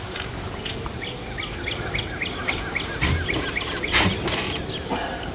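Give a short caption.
Wild birds chirping.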